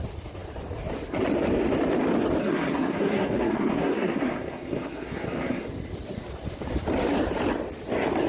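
Skis sliding and scraping over packed snow, with wind buffeting the microphone. The scraping comes in surges, the loudest from about one to three and a half seconds in.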